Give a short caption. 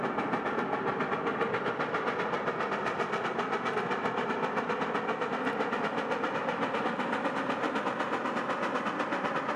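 Western Maryland Scenic Railroad's 2-8-0 steam locomotive No. 734 working hard with a freight train. Its exhaust comes as a rapid, even string of beats that runs without a break.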